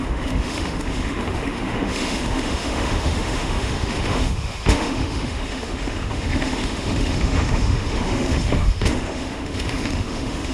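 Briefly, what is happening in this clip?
Mountain bike descending a dirt singletrack: wind noise over the action camera's microphone and tyres rolling on dirt, with scattered sharp knocks and clatters from the bike over bumps.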